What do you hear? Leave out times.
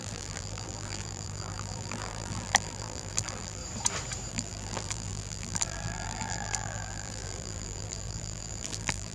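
Insects shrilling steadily in an even, high tone, with scattered sharp clicks and crackles, like twigs and dry leaves, through it.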